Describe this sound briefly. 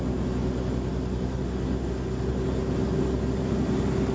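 Class 172 Turbostar diesel multiple unit heard from inside the carriage under way.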